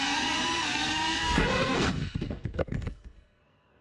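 GEPRC Cinelog 35 cinewhoop's brushless motors and propellers whining steadily in flight on 6S. About a second and a half in the pitch swoops up and down, then several sharp clattering knocks follow as the drone crashes. The motors cut out and the sound drops away to near quiet.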